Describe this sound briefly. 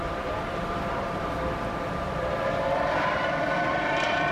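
Ship and tugboat engines running during a harbor maneuver.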